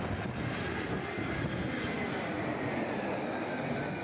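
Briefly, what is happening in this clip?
easyJet Airbus A320-family jet on final approach with gear down, its twin jet engines rumbling and whining at approach power as it passes low overhead.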